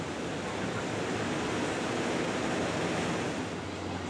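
Ocean surf washing in over a sandy beach: a steady rush that swells about two to three seconds in and eases off near the end.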